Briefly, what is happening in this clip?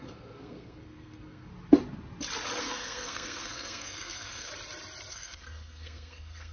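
Two thumps as beets drop into a stainless steel stockpot.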